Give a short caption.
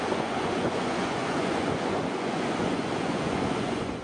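Ocean surf breaking and whitewater rushing, with wind buffeting the microphone.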